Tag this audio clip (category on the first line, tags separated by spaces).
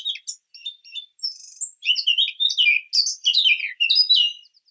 Sound effects > Animals
Bird birds blackcap chirp field-recording morning nature songbird